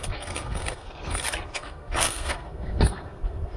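Plastic pizza wrapper crinkling and rustling as a frozen pizza is slid out of it by hand, in irregular crackles and scrapes.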